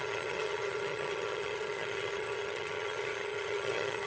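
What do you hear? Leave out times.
Bench drill press motor running steadily while its bit bores into a melamine-faced chipboard panel.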